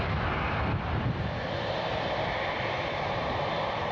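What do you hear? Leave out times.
Boeing 737 MAX 9 jet engines at takeoff power: a loud, steady jet noise with high whining tones.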